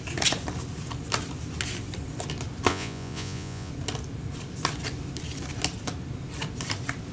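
A deck of tarot cards being shuffled and handled by hand, with soft, irregular flicks and clicks of card against card.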